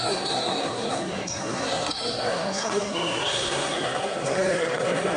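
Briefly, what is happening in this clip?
Table tennis balls clicking off bats and tables in irregular sharp ticks, over a constant murmur of voices and play echoing through a large sports hall.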